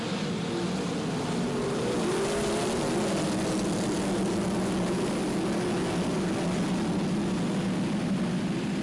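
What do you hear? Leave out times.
A pack of winged sprint cars racing flat out, their V8 engines running at high revs in a continuous, loud blend whose pitch wavers up and down as the cars go around the track and pass.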